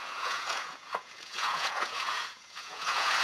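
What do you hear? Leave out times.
Leafy branches rustling and crackling in several rough bursts as an elephant pulls at the tree's foliage with its trunk.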